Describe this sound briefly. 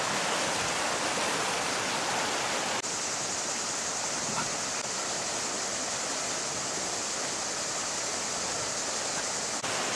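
River rapids: white water rushing over rocks and small ledges, a steady loud wash of water.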